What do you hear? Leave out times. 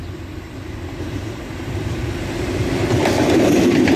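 TCDD DE 24000-class diesel-electric locomotive hauling a container freight train past.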